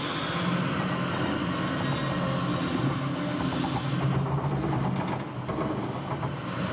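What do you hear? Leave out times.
Caterpillar 330F hydraulic excavator's diesel engine running steadily under working load, with occasional sharp knocks and crunches as the bucket tears out a thuja hedge and its root soil.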